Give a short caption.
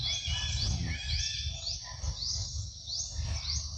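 Forest ambience: birds chirping steadily in a dense chorus of short, rapidly repeated high chirps, over a constant low rumble.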